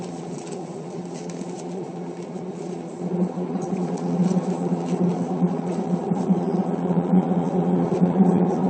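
Airbus A320 cabin noise heard at a window seat over the wing: a steady jet-engine hum that grows louder from about three seconds in as the airliner moves toward the runway for takeoff.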